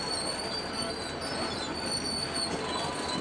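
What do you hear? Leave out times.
Stainless-steel passenger cars rolling slowly past with their wheels squealing in a thin, high, steady tone over a rolling rumble, with scattered clicks from the wheels on the rails.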